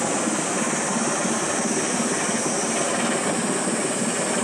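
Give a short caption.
Steady drone of a small general cargo ship's diesel engine passing close by, with the rush of water from its bow wave and wake.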